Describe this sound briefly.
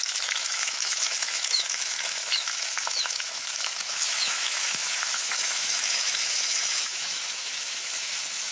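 Chopped raw goat offal and intestines sizzling and crackling in hot oil in a metal kadai as the pieces go in.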